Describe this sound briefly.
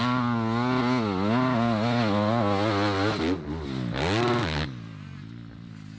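Motocross bikes riding a sand track, their engines revving up and down hard through corners and shifts. Several bikes pass in turn, getting louder and fading again, with short dips between passes.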